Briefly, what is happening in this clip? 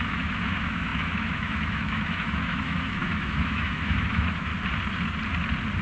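ROPA Maus 5 sugar beet cleaner-loader working steadily: a low engine drone under a continuous rushing rattle of beets running through the cleaning rollers and up the loading conveyor into a truck.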